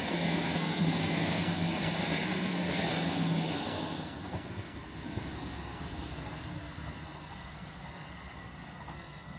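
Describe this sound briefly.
NS Sprinter (SGMm) electric multiple unit passing at speed over a level crossing: wheels running on the rails, with a steady low hum.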